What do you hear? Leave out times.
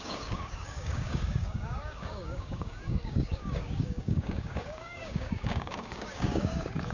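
Electric 2WD RC race cars running, their motors whining up and down in pitch again and again as they speed up and slow down, with people talking in the background.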